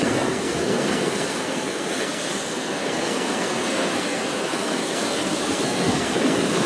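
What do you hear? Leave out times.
Sea surf breaking and washing over rocks, a steady rush of water that swells and eases.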